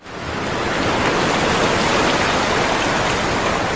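Steady rushing sea-water sound, fading in over the first half-second and then holding even.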